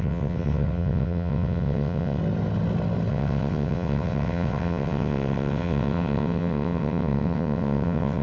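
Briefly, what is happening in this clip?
The Boeing B-29 Superfortress's four Wright R-3350 radial piston engines running on the ground with propellers turning: a loud, steady, many-toned drone.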